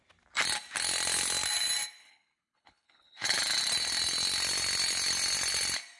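Impact wrench run in two bursts on a bolt, the first about half a second in for a second and a half, the second from about three and a half seconds in for about two and a half seconds, with a steady high whine under the hammering.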